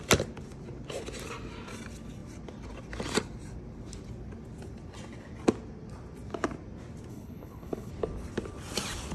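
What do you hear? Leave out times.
Unboxing handling sounds: paper leaflets rustling and a cardboard box and small plastic parts being handled, with scattered sharp clicks and taps.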